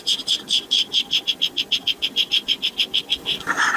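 Straight razor scraping stubble through shaving foam in quick, short, rhythmic strokes, about seven a second.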